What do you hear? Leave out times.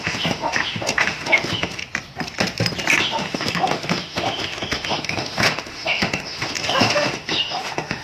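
Puppies eating rice: a continuous run of irregular wet chewing, smacking and lapping clicks as they pick grains off a plastic mat and styrofoam trays.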